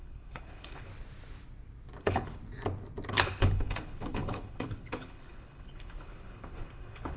Hotel Kingdom, Kaoshiung City - In Hotel
In Hotel, In the hotel lobby
Binaural recordings
Yancheng District, Kaohsiung City, Taiwan, 13 May, ~20:00